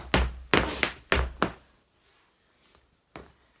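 Irish dance hard shoes striking a floor mat in a quick run of taps and stamps from a hornpipe step. The run stops a little under two seconds in, and a single tap comes near the end.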